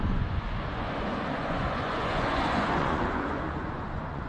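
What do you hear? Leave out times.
Road traffic: two cars pass one after another on a town street, each swelling and fading.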